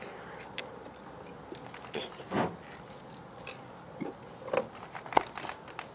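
Scattered small clicks and crackles, with a few short, louder pops in the second half, from a plastic gravity-bong bottle being gripped and inhaled from with the mouth on its top.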